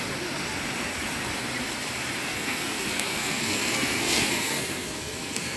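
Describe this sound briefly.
Small surf breaking and washing up a sandy shore, swelling and easing as each wave comes in, with wind buffeting the microphone.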